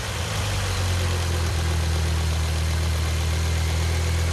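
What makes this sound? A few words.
car engine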